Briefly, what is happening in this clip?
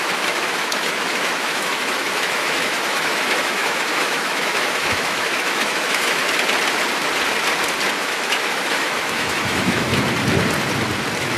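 Heavy rain falling steadily on a roof and surrounding trees, a dense even hiss.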